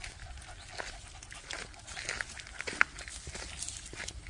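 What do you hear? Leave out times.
Footsteps crunching irregularly on a gravel woodland path, with a low wind rumble on the microphone.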